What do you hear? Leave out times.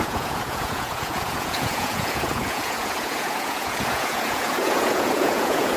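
Shallow, fast stream rushing steadily over stones.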